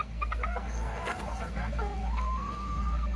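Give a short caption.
Bantam chickens clucking and calling.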